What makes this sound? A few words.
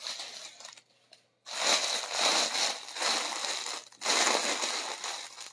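fabric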